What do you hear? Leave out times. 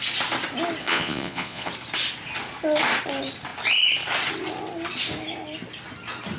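Gift-wrapping paper crinkling and rustling as a present is handled and torn open, in many short crackles.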